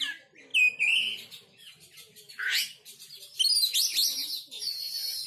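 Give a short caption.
Oriental magpie-robin singing in a fast run of loud, varied whistled phrases.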